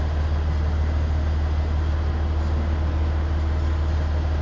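Steady low mechanical drone that holds at an even level throughout.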